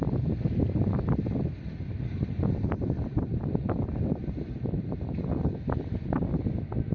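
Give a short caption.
Wind buffeting the microphone in irregular gusts, a continuous low rumbling noise.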